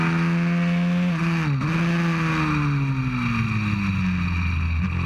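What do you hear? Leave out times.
190cc pit bike's single-cylinder four-stroke engine at full racing pace, its pitch climbing under acceleration and sinking off the throttle into corners again and again, with several sudden short drops in pitch. Wind rushes over the microphone throughout.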